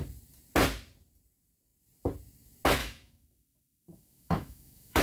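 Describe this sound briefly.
A light hammer knocking on a thin wooden block wedged against a car body panel to tap a dent out. About nine sharp knocks come at uneven intervals, some in quick pairs.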